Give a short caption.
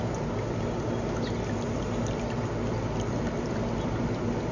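Small birdbath fountain splashing and trickling steadily into its basin, with a few short high chirps over it.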